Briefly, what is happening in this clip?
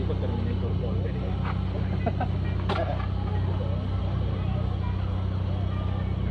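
An engine idling steadily, a low even hum, under faint chatter of people nearby.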